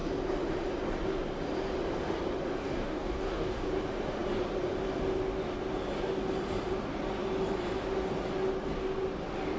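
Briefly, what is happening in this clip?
Metro train running at speed, heard from inside the carriage: a loud, steady rumble with a constant hum from the running gear.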